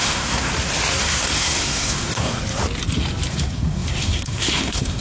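Rustling of leaves and brush, then dry twigs clicking and snapping as they are stood up and stacked by hand into a small pile.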